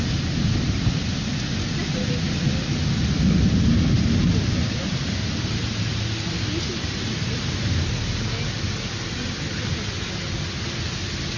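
Heavy downpour: rain pouring steadily onto a flooded street and wet paving. A deep rumble swells about three and a half seconds in.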